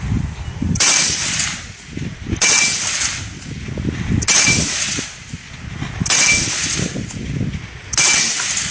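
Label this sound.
rifle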